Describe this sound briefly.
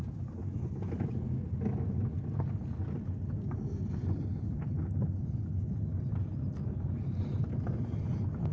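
A car driving slowly on a gravel road, heard from inside the cabin: a steady low rumble from the engine and tyres, with scattered small clicks of gravel under the wheels.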